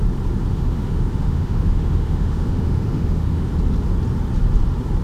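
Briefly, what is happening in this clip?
Car cabin road noise while driving: a steady low rumble of tyres and engine heard from inside the car, with a few brief louder bumps.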